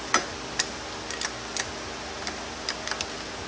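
Irregular light metallic clicks, about a dozen, as a new flat snap ring is worked around its groove in a 68RFE transmission's input clutch drum to seat it completely.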